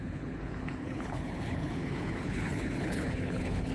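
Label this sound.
machine hum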